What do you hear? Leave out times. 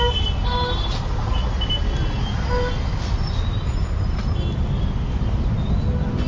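Street traffic rumbling steadily.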